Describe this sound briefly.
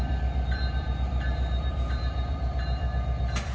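A New Jersey Transit train passes close by at speed.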